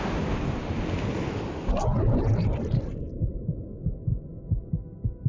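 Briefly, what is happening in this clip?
Sound-design effects.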